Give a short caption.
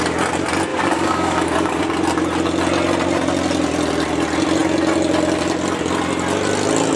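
Engine idling steadily.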